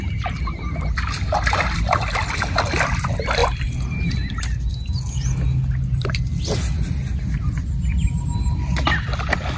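Lake water sloshing and splashing gently against the stony shore, with many small irregular splashes and clicks over a low background rumble.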